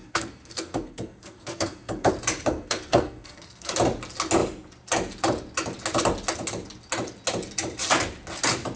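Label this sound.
footsteps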